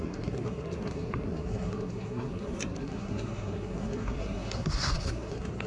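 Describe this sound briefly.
Wind noise rushing over an action camera's microphone.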